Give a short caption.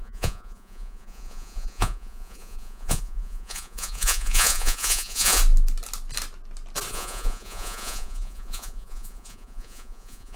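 Packs of baseball cards being opened and the cards handled.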